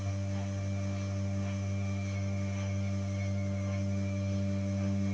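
Milking machine running on a cow: a steady electric hum from its vacuum pump, with faint clicks about once a second from the pulsator.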